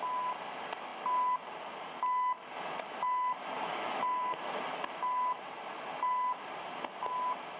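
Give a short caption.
CHU time-signal broadcast on 7850 kHz heard through a shortwave receiver.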